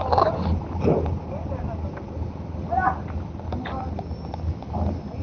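Indistinct voices of people talking over a steady low rumble, with one sharp click just after the start.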